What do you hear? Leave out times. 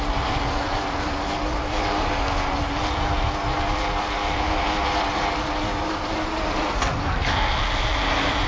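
Mountain bike rolling over paving, heard from a handlebar-mounted camera: low wind rumble and tyre noise.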